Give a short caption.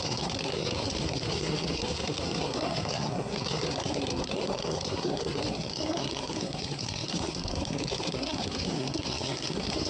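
Mountain bike tyres rolling over a loose gravel and dirt trail, with a constant rush of wind on the camera microphone and frequent small rattles and knocks from the bike as it picks up speed downhill.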